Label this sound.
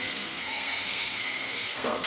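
angle grinder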